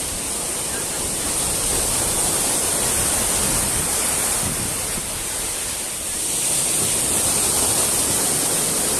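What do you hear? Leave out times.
Sea surf breaking over boulders onto a sandy shore.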